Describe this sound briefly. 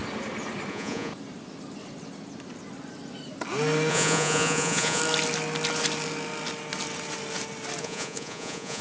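Small DC motors spinning the propellers of a homemade bottle air boat.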